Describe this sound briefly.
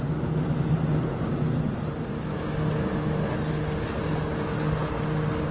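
Diesel engines of passing Rhine inland cargo vessels running with a steady low hum.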